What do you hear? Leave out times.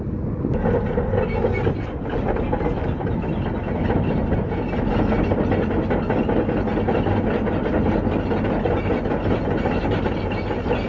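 Caterpillar D9N crawler bulldozer running its diesel engine, its steel tracks clanking and rattling.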